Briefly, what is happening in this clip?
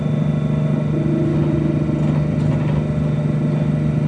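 Steady electrical hum inside a moving electric bus.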